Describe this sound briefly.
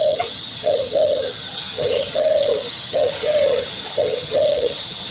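Doves cooing.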